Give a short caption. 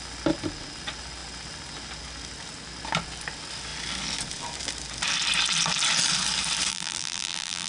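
Egg and soft tofu frying in an oiled nonstick frying pan. A few light clicks and taps come first.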